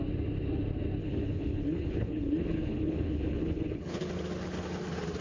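Holden Commodore V8 Supercar's V8 engine running at low revs, heard first from inside the cockpit and then, after a change about three and a half seconds in, from outside the car, where it sounds as a fast, even pulsing.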